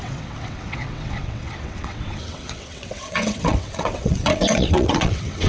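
A dog mouthing and chewing a raw turkey wing on a tile floor: a run of clicky, crackling crunches begins about halfway through, loudest near the end.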